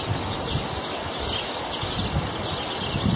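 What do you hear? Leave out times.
Outdoor ambience: many small birds chirping over a steady hiss.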